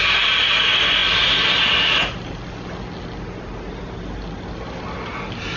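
A person blowing out a big hit of e-cigarette vapour: a breathy hiss lasting about two seconds, then quiet room tone.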